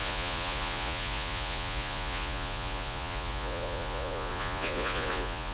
Sound effects > Natural elements and explosions
Birdsong,Wind Noise and Footsteps
Recorded in mono with an SE7
birdsong, nature, wildlife